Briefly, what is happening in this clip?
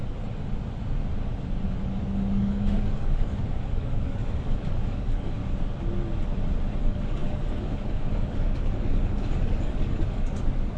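Interior ride noise of a Setra S415 LE business diesel bus driving on a country road: steady engine and road rumble, with the engine hum swelling a few times as it pulls.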